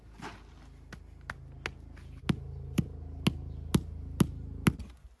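Hammer striking stone in a steady rhythm, about two blows a second, nine blows that grow louder, then a few lighter irregular taps. Under the blows runs a steady low machine hum that stops about five seconds in.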